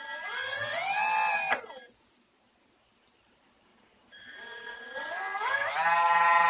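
Small brushed DC motors, driven from a thumb joystick through an Arduino, whining up in pitch as they speed up and then stopping abruptly. This happens twice: once near the start and again about four and a half seconds in.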